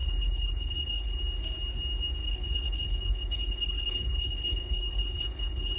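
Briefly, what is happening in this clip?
A steady high-pitched whine holding one pitch over a louder low rumble and hum, with a few faint knocks.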